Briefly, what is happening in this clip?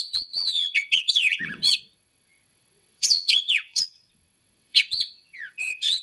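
Oriental magpie-robin (kacer) singing.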